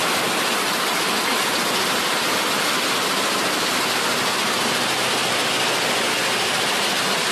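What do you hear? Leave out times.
Rock-crushing production line with a jaw crusher running: a loud, steady, dense noise of machinery and broken stone, with no distinct knocks or rhythm.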